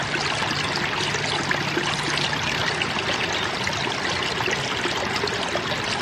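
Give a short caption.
Stream water lapping and trickling, a continuous, even rush of running water.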